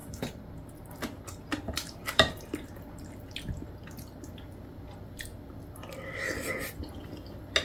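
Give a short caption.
Close-up chewing and crunching of radish kimchi and curry, with scattered sharp clicks of a spoon against a ceramic plate.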